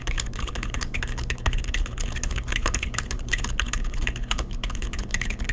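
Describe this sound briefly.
Fast touch-typing on an SP-111 split southpaw mechanical keyboard fitted with Boba U4 silent tactile switches and GMK keycaps: a dense run of muted keystrokes.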